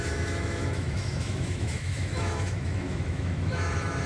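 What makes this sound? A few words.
train horn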